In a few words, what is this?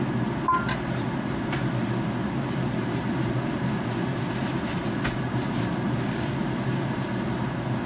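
kitchenware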